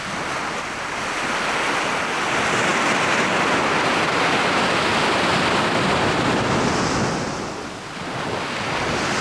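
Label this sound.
ocean waves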